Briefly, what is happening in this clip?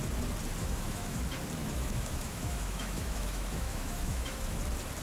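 Hurricane-force storm wind buffeting the microphone in a heavy, uneven low rumble, under a steady hiss of wind-driven rain.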